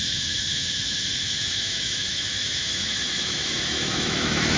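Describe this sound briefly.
Night cicadas shrilling steadily in several high, unchanging pitches.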